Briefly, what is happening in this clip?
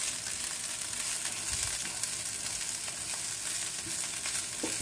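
Cold cooked rice and fried egg sizzling steadily in a frying pan as they are stir-fried, with a wooden spoon scraping and knocking against the pan now and then.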